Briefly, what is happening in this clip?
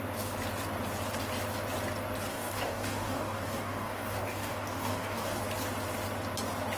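Ground chicken simmering and bubbling in a liquid sauce in a frying pan while a spatula stirs it. A few sharp clicks of the spatula against the pan sound throughout.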